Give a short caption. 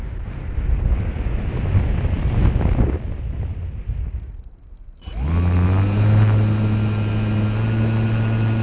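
Radio-controlled model airplane's motor and propeller heard from the plane's onboard camera.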